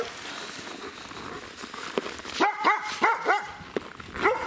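Dog yapping: a quick run of several short, high yaps about two and a half seconds in, then one more near the end.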